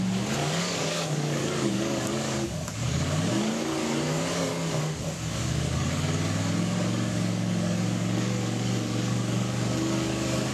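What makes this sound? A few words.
truck engine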